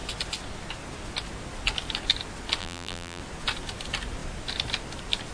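Computer keyboard typing: faint, irregular keystrokes as code is entered.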